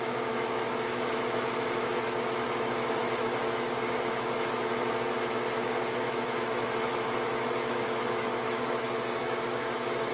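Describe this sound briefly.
1966 LeBlond tool-and-die lathe running steadily while taking a slow finishing cut on a turned pin: a steady machine hum with several held tones.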